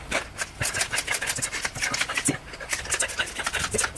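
Lezyne Micro Floor Drive HVG mini floor pump being worked fast by hand: a quick, even run of pump strokes, about ten in four seconds. It is inflating a very wide mountain-bike tyre that is at about 2.3 to 2.7 bar.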